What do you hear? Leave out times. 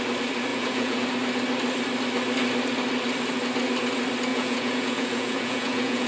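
South Bend 9-inch lathe running steadily with a constant hum, its tool cutting an aluminum pulley and throwing stringy chips.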